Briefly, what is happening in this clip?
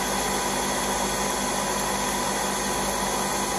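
Coffee machine dispensing hot milk into a mug: a steady hiss with a faint hum.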